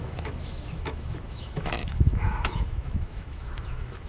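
Irregular clicks and knocks of plastic and metal engine parts being handled as the intake manifold is worked down onto the spacer, with a dull thump about two seconds in.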